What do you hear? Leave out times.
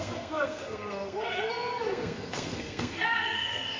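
Dodgeballs being thrown, smacking into players and bouncing on a wooden gym floor in quick, irregular hits, with players' shouts and chatter, echoing in the gymnasium.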